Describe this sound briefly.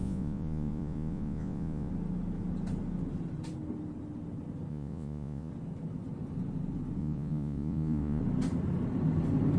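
Mitsubishi Fuso PKG-MP35UP city bus's six-cylinder diesel engine, heard from inside the cabin, running steadily under way. Its note eases off past the two-thirds mark.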